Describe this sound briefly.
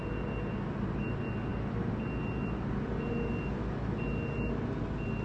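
Liebherr A913 Compact excavator's engine and hydraulics working, a steady drone whose pitch wavers and dips as the grading beam is moved and loaded.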